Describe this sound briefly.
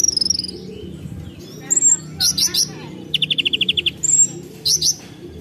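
Male Van Hasselt's sunbird (kolibri ninja, 'konin') singing.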